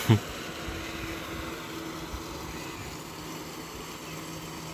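A brief shout at the start, then a motor running with a steady low hum.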